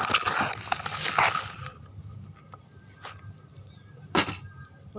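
A rushing, rustling noise close to the phone's microphone for about two seconds, then quiet with a few soft clicks and one short knock. Right at the end a Balinese priest's hand bell (genta) starts ringing with bright, steady tones.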